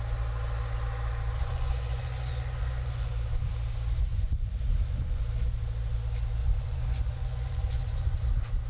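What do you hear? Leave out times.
Distant John Deere four-cylinder turbodiesel engine running steadily under load, driving a 1200 gpm center-pivot irrigation pump at 40–45 psi, heard as a steady low drone.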